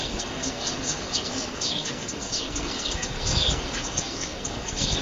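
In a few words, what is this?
bird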